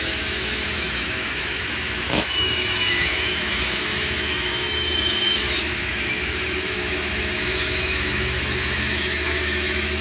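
Frame tenoning woodworking machine running with a steady mechanical hum. A sharp clack comes about two and a half seconds in, followed by a high whine for about three seconds.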